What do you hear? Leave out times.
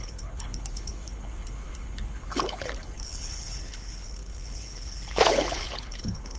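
A hooked bass thrashing and splashing at the water's surface beside a kayak while it is played in: several separate splashes.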